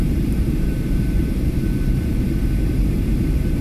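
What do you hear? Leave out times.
Cabin noise of a Skymark Boeing 737-800 in flight, heard from a window seat over the wing: the jet engines and airflow make a steady deep rumble that grows slightly louder over the half-minute, with a faint thin whine coming and going above it.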